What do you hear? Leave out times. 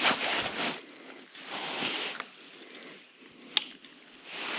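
Rustling and handling noises as a small fish is unhooked by hand.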